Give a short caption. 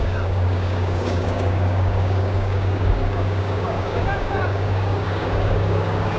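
A steady low hum and rumble runs throughout, with faint short shouts and calls from players on the training pitch now and then.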